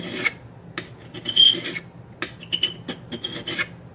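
Hand filing: a worn flat metal file drawn in several short strokes across the cut-off end of a metal tube in a briar pipe shank, taking it down flush with the shank face. The loudest stroke comes about one and a half seconds in.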